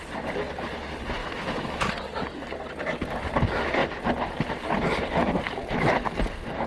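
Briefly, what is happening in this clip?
Mountain bike descending a loose dirt and gravel trail, heard from a camera on the bike: steady wind rush over the microphone mixed with tyre noise on the dirt and rattling of the bike over bumps.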